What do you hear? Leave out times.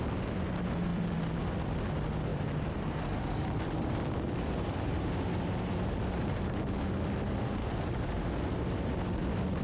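Open-wheel formula race car engine at racing speed, heard from the cockpit under a dense rush of wind and tyre noise.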